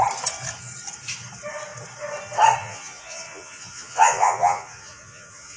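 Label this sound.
dog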